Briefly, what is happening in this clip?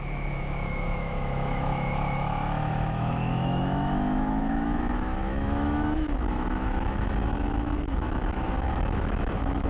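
Kawasaki Z400's 399 cc parallel-twin engine running through its stock muffler while riding. Its note rises and falls several times as the throttle is worked, with steady wind rumble on the microphone.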